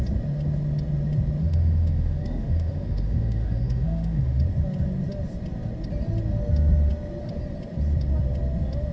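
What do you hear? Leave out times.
Low engine and traffic rumble heard from inside a car through a dashcam microphone.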